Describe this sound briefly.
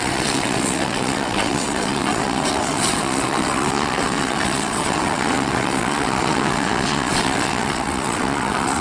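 Container freight train's wagons, many of them empty flat wagons, rolling past over a level crossing: a steady rumble with the wheels clacking over the rails.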